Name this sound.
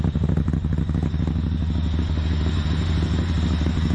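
tractor engine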